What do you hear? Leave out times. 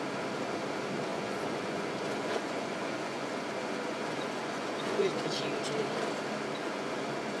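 Steady road and engine noise inside the cabin of a moving car.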